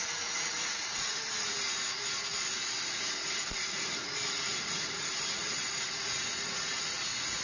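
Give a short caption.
Electric grinder grinding down the welded seam of a steel scooter muffler, the motor's pitch dipping and recovering as the disc bites.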